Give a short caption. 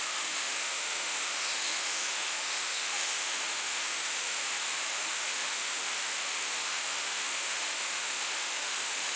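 Waterfall pouring down a rock face: a steady, even rush of falling water with no change in level.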